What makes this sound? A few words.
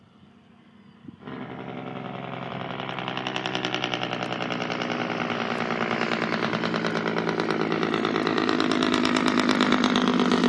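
jake brake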